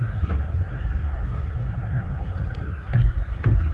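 Steady rumble of a 15-inch gauge railway carriage running along the track, heard from inside its rear compartment, with two louder knocks about half a second apart near the end.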